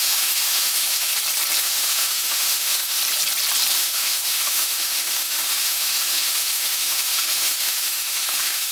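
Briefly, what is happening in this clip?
Battered boneless chicken pieces frying in shallow oil, a steady dense crackle and sizzle of bubbling oil.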